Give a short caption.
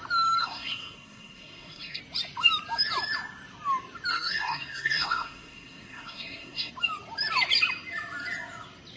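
Black-naped oriole (kepodang) calling.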